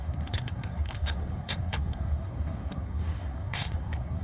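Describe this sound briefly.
Light metallic clicks from an M1 Garand rifle's action being handled, scattered and irregular.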